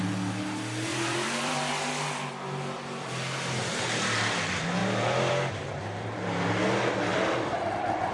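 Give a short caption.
A Limited Late Model dirt-track race car's V8 running hard on a qualifying lap, the engine note repeatedly rising down the straights and falling as the driver lifts into the turns.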